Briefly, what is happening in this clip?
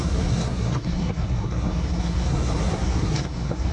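Harley-Davidson V-twin motorcycle engine running steadily at highway cruising speed, heard from the rider's seat with wind and road noise.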